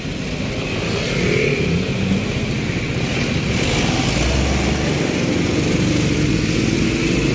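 Motorcycle engine of a moving tricycle running steadily under way, with wind rushing over the microphone on the open back seat.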